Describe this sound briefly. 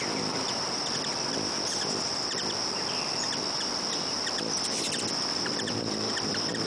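Hummingbirds at a nectar feeder: a few short, high chirps scattered through, over a steady high-pitched whine.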